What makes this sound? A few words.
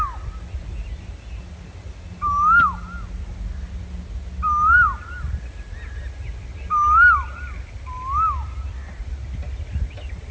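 koel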